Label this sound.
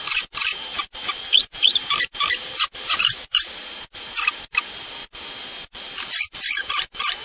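screwdriver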